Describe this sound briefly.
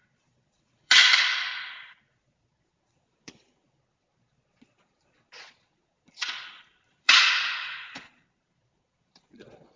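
Wooden practice canes striking each other in a cane-fighting drill.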